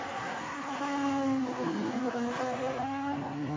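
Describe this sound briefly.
Rally cars' engines revving hard on a hillclimb run. The pitch climbs through each gear and drops away sharply at shifts and lift-offs, several times over.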